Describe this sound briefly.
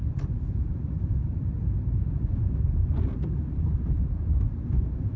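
Steady low rumble of a car running, heard from inside the cabin, with a few brief knocks.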